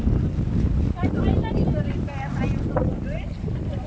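Wind buffeting the microphone in a heavy, steady low rumble, with several people's voices calling out over it.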